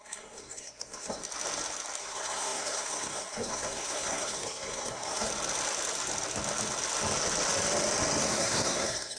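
Industrial sewing machine running continuously as it stitches a curved neckline piece of fabric. It grows louder over the seconds and stops abruptly about a second before the end.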